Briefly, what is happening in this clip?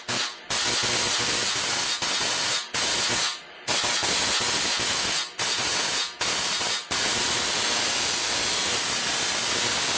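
A 1,000-watt synchronous rotary spark-gap transmitter. Its 3,600 rpm synchronous motor runs up with a steady hum.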